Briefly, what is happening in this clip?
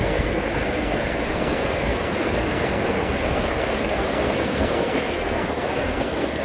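Ocean surf breaking and washing up the beach in a steady rush of water.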